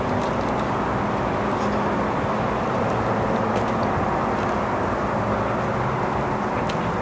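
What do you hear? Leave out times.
Steady outdoor background noise of road traffic, an even hum with no distinct passing vehicle, with a few faint ticks scattered through it.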